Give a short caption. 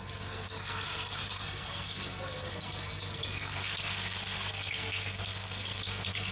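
Marinated fish pieces sizzling and crackling as they deep-fry in hot oil in a pan.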